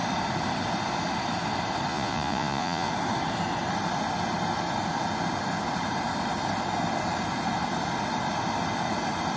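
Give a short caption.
Handheld gas torch burning steadily, its blue flame held on a copper joint to braze a service valve onto a refrigerator compressor's line.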